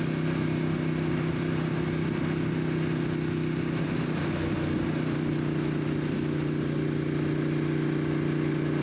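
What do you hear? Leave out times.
Ducati Panigale V2's 955 cc L-twin engine running through an Akrapovic exhaust as the bike is ridden, held at a mostly steady pitch.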